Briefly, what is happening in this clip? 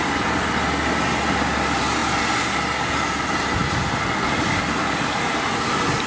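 Fumarole steam vent hissing steadily as steam jets out of a vent in the ground: a continuous, even rushing noise.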